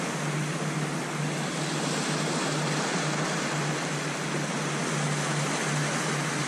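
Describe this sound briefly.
Small waves breaking and washing up a sandy beach.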